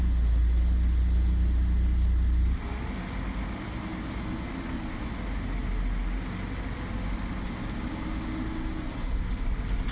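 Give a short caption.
Interior sound of a Solaris Urbino 12 city bus under way: engine and drivetrain running, with a whine that rises and falls as the bus drives.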